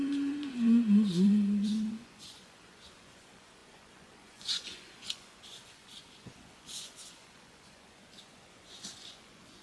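A woman's voice humming one held note that dips in pitch and trails off about one and a half seconds in. Then soft, brief rustles every second or two as thin cheesecloth is pulled apart and arranged by hand.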